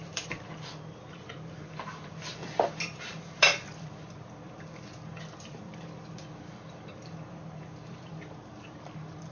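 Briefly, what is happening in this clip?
A few light clicks of a metal fork against a plate.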